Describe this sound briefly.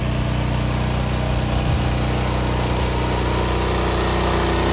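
Petrol engine of a walk-behind brush mower running steadily under load while it cuts grass and brush.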